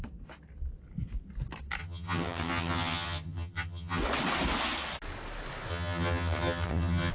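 A man splashing into water beside a bamboo platform: a few light knocks, then heavy splashing from about two seconds in, which comes again in a second burst about halfway through.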